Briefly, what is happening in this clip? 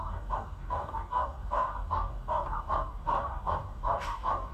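Model steam locomotive sound decoder, a Zimo MX648R playing a Peckett 0-4-0 saddle tank sound file through a tiny 20 mm speaker.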